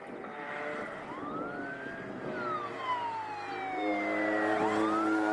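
Rally course car's siren wailing in slow rising and falling sweeps as the car comes up the stage road. Its engine comes in about two-thirds of the way through and grows louder as it approaches.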